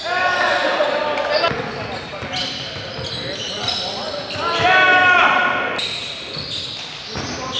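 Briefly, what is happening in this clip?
Basketball game sounds in a large gym.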